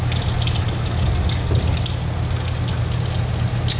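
Bathroom sink faucet running steadily, its stream splashing over a hand into the basin, left running while waiting for the hot water to come through. A steady low hum runs beneath it.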